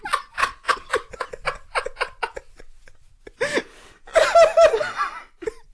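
People laughing: a quick run of short, breathy laugh pulses, then a few louder voiced "ha-ha" bursts a little past the middle.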